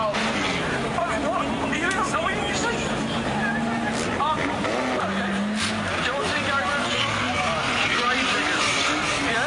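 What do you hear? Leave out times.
Several banger race cars' engines revving and running hard around a dirt oval, pitch rising and falling as they accelerate and slide, with tyres skidding on the shale, under indistinct voices.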